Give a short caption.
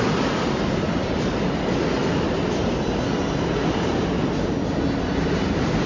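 R160 subway train departing the station, its cars rumbling close past with wheels clacking over the rail joints.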